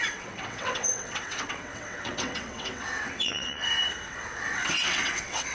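Crows cawing repeatedly, with a short high squeak about three and a half seconds in.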